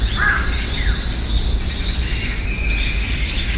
Soundscapes > Nature
Birds on Spring Forest in Ansan-si, South Korea